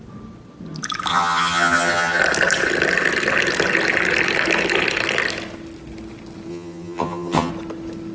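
Moroccan tea poured from a metal teapot into a small tea glass for about four seconds, the pitch rising as the glass fills. A few light clinks follow near the end.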